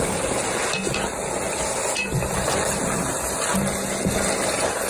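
Rabbit pieces sizzling as they sauté in olive oil in a pot. A wooden spoon stirs them, with a few sharp knocks about a second in and again near two seconds.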